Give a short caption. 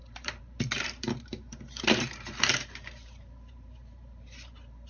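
Plastic back cover of a Samsung Galaxy A32 being pried away from the phone's frame with a pick: scattered clicks and scrapes as the pick works along the seam.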